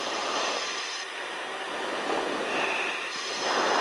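Steady hiss and rushing noise on an aircraft's intercom channel. The high hiss cuts in and out, and a louder rush of noise comes about three and a half seconds in.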